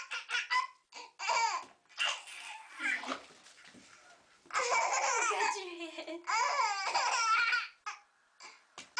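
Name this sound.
baby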